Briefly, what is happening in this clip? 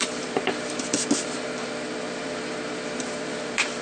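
Scattered light clicks and taps of stamping tools, a clear acrylic stamp block and sponges, being picked up and set down on a craft desk.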